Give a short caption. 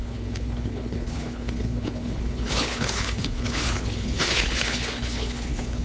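Close-miked chewing of a mouthful of burger with small wet clicks.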